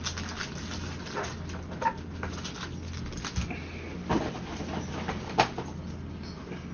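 Scattered rustles, taps and crinkles as a cardboard hobby box is handled and foil trading-card packs are stacked on a table, over a steady low electrical hum.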